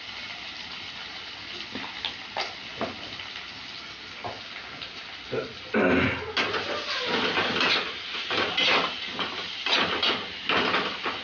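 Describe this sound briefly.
Onion-tomato masala sizzling in oil in a kadai.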